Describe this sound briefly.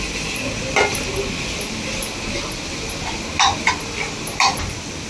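Metal spatula scraping and knocking against a non-stick frying pan as diced raw banana and onion paste are stirred, a handful of sharp clicks and scrapes.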